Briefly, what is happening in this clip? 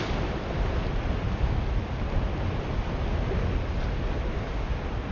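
Sea waves washing and breaking against rocky shoreline, with wind buffeting the microphone as a steady low rumble.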